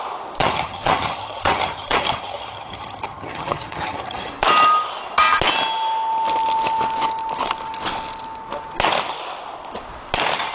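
Handgun shots fired in a practical pistol stage: four shots about half a second apart, then a few more scattered shots with a pause between. Struck steel targets ring after some of the shots, and a steady ringing tone holds for about three seconds in the middle.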